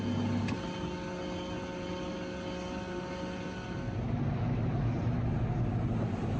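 Azkoyen bean-to-cup coffee machine running as it dispenses into a paper cup: a steady mechanical hum with a sharp click about half a second in. The hum stops near the middle and a low rumbling noise follows.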